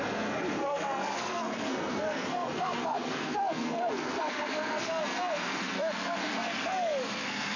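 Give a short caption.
A pack of IMCA Hobby Stock race cars running hard around a dirt oval, their engines making a dense, steady roar.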